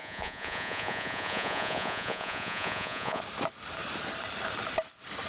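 Chive pancake batter sizzling in oil in a nonstick frying pan, with scattered light scrapes and taps of a wooden spatula. The sizzle drops out briefly twice near the end.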